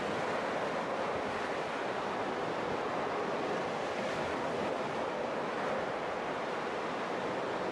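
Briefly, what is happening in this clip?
Small Baltic Sea waves breaking and washing up on a sandy beach: a steady rush of surf that swells a little each time a wave breaks.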